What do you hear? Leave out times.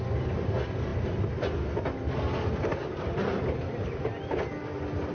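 Railroad passenger coaches rolling past, their steel wheels clacking over rail joints and the grade crossing.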